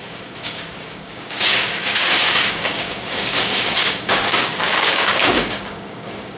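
A newspaper rustling and crackling as it is grabbed and crumpled: a run of sharp crinkles starting about one and a half seconds in and lasting about four seconds.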